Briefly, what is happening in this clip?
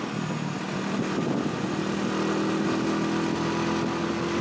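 Motorbike engine running under way, its pitch shifting several times as it climbs, with wind buffeting the microphone in gusts.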